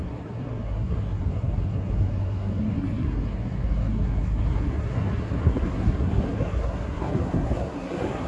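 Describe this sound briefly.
City street traffic: a steady rumble of passing vehicles.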